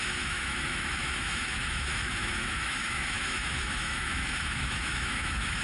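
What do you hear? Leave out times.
Snowmobile engine accelerating.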